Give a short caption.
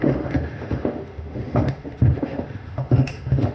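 Plastic parts of a Lexus LS460 side-mirror assembly clicking and knocking as it is worked apart by hand: a string of irregular small clicks and light knocks.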